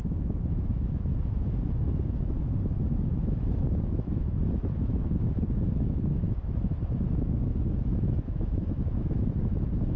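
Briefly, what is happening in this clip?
Wind buffeting the microphone of a car-mounted camera, with the steady rumble of a car driving underneath.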